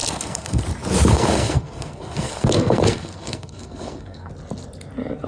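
Handling noise from a phone being moved around on a table: rubbing and scraping against the microphone, then a few loud knocks about two and a half seconds in.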